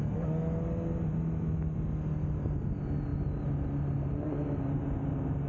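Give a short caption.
Sport motorcycle engines running at speed on a winding road, the engine note rising and falling several times as the throttle is rolled on and off through the bends, over a steady rush of wind noise.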